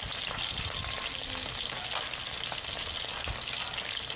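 Split banak (mullet) fillets shallow-frying in hot oil in a pan: a steady sizzle with scattered crackles and pops of spattering oil.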